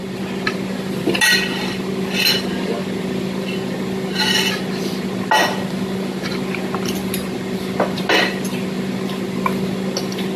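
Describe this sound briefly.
Metal spoons and forks clinking against plates and foil serving trays.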